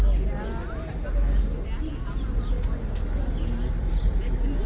Ohlauer Str., Kreuzberg, Berlin - protests for refugees
ongoing protests and support for refugees in a nearby school. street ambience without cars, instead people are sitting around talking.
(log of the aporee stream, ifon4/tascam ixj2, primo em172)
Berlin, Germany, 29 June